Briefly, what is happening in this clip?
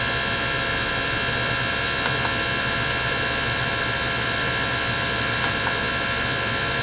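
Small electric liquid-circulation pump running steadily, circulating water through an ultrasonic tank, with a hum made of several steady high tones.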